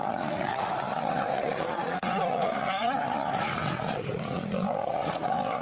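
Lions growling and snarling in a close fight between two males, with a lioness joining in. The growling is loud and unbroken, with no pauses.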